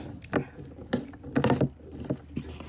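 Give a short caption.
Fingers mixing rice with dal and curry on a plastic tray: irregular wet squelches and light clicks.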